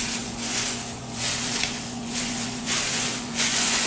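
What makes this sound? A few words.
shredded paper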